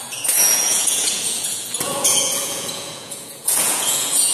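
Badminton rally in a large hall: rackets strike the shuttlecock about three times, a second and a half apart, each hit echoing. Short high squeaks, typical of shoes on the court, come between the hits.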